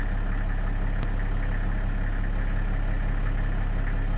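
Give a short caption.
A loud, steady low mechanical drone, like an idling engine.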